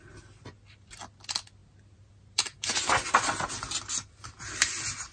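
Turning the page of a paperback picture book by hand: a few faint ticks, then from about halfway a scratchy rustling and sliding of paper with small clicks.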